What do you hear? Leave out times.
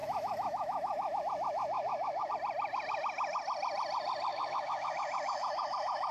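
Several police sirens sounding together as a convoy of Mercedes Sprinter police vans passes. A fast yelp runs throughout.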